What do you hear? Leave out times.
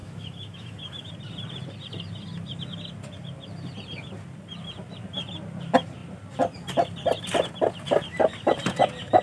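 Baby chicks peeping in quick, high chirps, with a steady low hum underneath.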